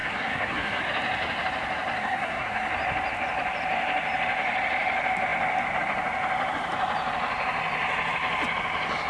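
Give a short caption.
Peppercorn A2 three-cylinder Pacific steam locomotive No. 60532 Blue Peter working a loaded test train at a distance. Its exhaust and the train's running noise grow steadily louder as it approaches.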